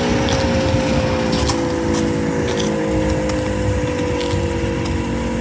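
Outdoor tornado warning siren on a lattice tower sounding a chord of several steady tones that slowly falls in pitch as it winds down. A few faint clicks are heard over it.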